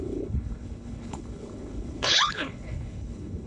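Domestic cat purring close to the microphone, with one short, high cry that rises and falls about two seconds in.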